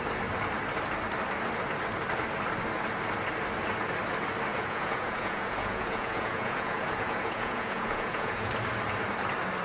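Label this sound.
applause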